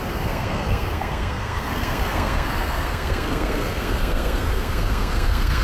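Small waves washing up and sliding back on a sandy beach, a steady hiss that swells and ebbs. Wind buffets the microphone with a low rumble.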